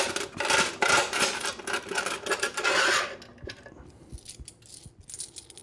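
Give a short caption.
Quarters clinking and jingling as handfuls are scooped out of a coin-op toy vending machine's coin compartment. There are two long spells of dense clattering with a short one between them.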